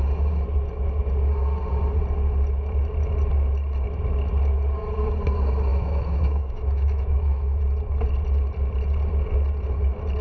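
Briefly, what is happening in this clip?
Steady, heavy wind rumble on an action camera's microphone as a mountain bike speeds down an asphalt road, with a faint steady whir from the rolling bike underneath.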